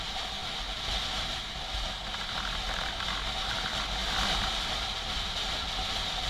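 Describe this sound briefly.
Motorcycle ridden at highway speed: a steady engine note with wind rushing over the camera's microphone.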